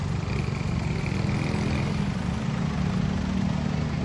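A motor vehicle's engine running close by in street traffic, a steady low hum.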